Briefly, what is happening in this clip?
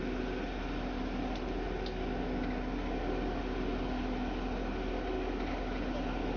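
Truck-mounted concrete boom pump running steadily, its engine and pump giving a constant pitched hum.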